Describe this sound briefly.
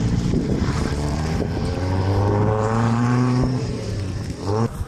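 Rally car engine accelerating hard.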